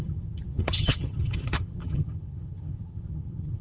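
Low rumble of a Suzuki Swift hatchback rolling over a rough dirt road, heard from inside the cabin. A few sharp knocks and rattles come from the bumps, the loudest about a second in.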